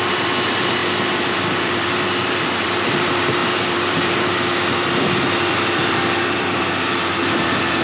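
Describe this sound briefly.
XGMA motor grader's diesel engine running steadily under way, heard from the operator's cab, with a steady whine over the engine noise.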